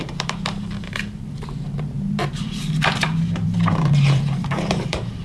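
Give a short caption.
Paper pages of a large-format art book being turned by hand, with short rustles and soft handling noises as each page is flipped and smoothed down. A low steady hum sits underneath.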